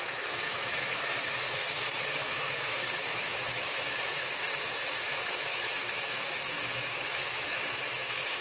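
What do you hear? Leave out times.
Keema masala with freshly added capsicum strips sizzling steadily in a pot, with a wooden spatula stirring through it now and then.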